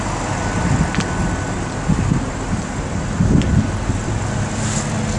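Steady outdoor background noise with a low wind rumble on the microphone, broken by a few soft low thumps and a couple of faint ticks.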